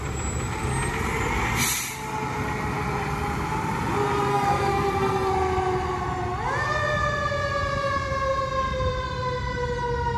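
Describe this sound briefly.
Fire engine's diesel engine running as the rig pulls out onto the street.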